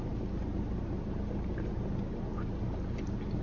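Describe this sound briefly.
Steady low rumble inside a car, with its engine running, and a few faint small ticks.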